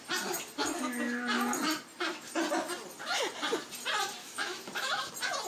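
Puppy yipping and whining, many short high calls in quick succession.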